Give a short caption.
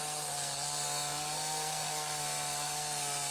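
Ogawa 16-inch two-stroke chainsaw running at full throttle while ripping along the length of a log, a steady high engine note.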